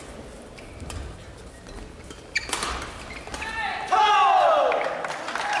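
Badminton rally: sharp racket strikes on a shuttlecock for about three seconds, then players' loud shouts as the point ends, the loudest a long falling cry about four and a half seconds in.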